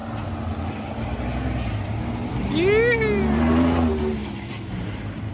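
Ford Raptor pickup truck's engine revving as it drives past close by on a dirt track. It is loudest about two and a half to three and a half seconds in, and its engine note rises and then drops as it passes.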